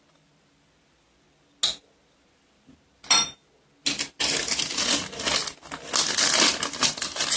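Thin plastic bag crinkling and rustling for about four seconds as a multi-tool saw blade is unwrapped from it, with another crackle near the end. Before it, two short clinks of metal oscillating-tool blades being set down on a table.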